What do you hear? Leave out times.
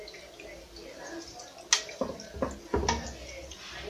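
Kitchen tongs clicking and knocking faintly against a pan as marinated anchovies are laid into tomato sauce.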